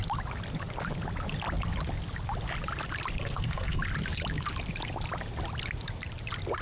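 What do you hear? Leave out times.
Shallow muddy water pouring down a field channel.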